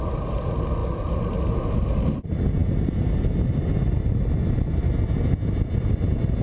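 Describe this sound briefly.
Steady rush of wind and tyre noise on a bicycle-mounted GoPro's microphone while riding on pavement. The noise changes abruptly several times.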